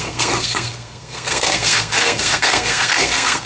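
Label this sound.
scissors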